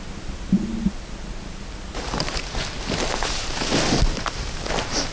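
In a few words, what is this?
rustling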